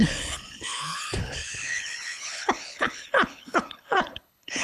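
A woman laughing hard: a high, wavering squeal first, then a run of short breathy laughs, about two or three a second.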